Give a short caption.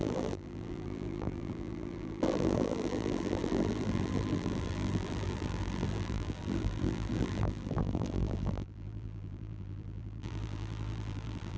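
Motorcycle engine heard from the rider's seat while riding, its pitch rising and falling as the revs change.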